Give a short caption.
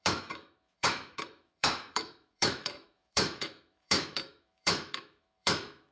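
Steel hammer blows on a steel angle-iron clip welded to a pipe held in a vise, a clip test beating the clip toward the weld to test its toughness.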